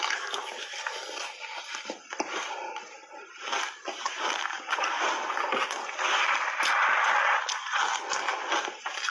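A person biting and chewing soft refrozen shaved ice dusted with matcha powder, crunching close to a clip-on microphone. The crunching swells into a longer, louder run about two-thirds of the way through.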